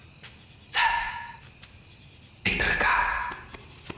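Two short pitched cries, the first about a second in and the second, longer one near the end.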